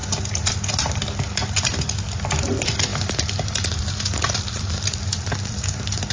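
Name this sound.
frying eggs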